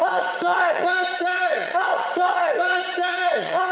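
A group of voices shouting a rhythmic chant in unison, about two calls a second, each call held and then falling away in pitch: yosakoi dancers' kakegoe shouts.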